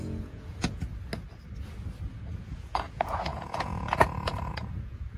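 Metal serving spoon clicking and scraping against the metal inner pot of a small electric rice cooker while rice is scooped out, in scattered faint clicks with a busier run of scrapes and knocks about two and a half to four and a half seconds in.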